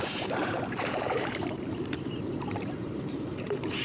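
A hooked rainbow trout splashing at the surface right at the start, then faint water sounds around the boat, with a brief soft hiss near the end.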